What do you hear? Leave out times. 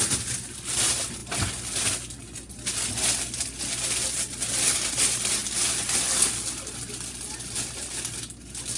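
Plastic bread bag crinkling in irregular bursts as it is handled and slices of bread are pulled out, with short pauses between bursts.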